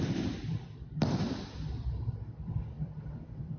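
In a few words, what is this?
mat slap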